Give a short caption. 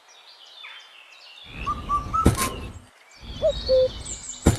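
Short chirping calls and a few sharp clicks.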